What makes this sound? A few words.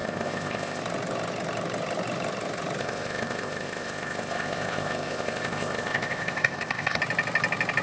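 diesel engine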